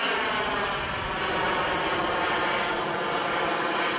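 Turbine engine of a radio-controlled model jet in flight, a steady whine made of many stacked tones over a rushing noise, its pitch easing down slightly in the first second.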